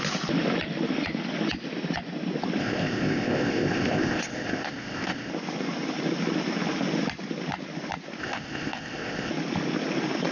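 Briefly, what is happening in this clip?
A hammer knocking a chisel into a block of wood: sharp, irregular strikes, sometimes in quick runs. Running water hisses steadily underneath.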